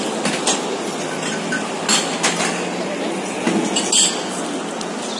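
Open-air square ambience: a steady murmur of distant voices and footsteps with scattered light clinks and taps, the loudest about four seconds in and another just before the end.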